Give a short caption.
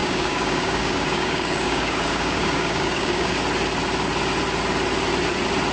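Band sawmill running steadily as its blade cuts lengthwise through a large mahogany log, with a steady mechanical hum.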